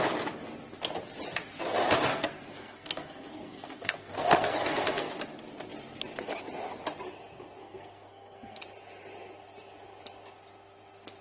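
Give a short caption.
Domestic electric sewing machine stitching through padded quilted cotton in stops and starts.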